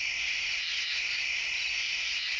Tanglewood Ln, Cincinnati, OH, USA - Urban Katydids
Midnight orthopteran chorus and neighborhood sounds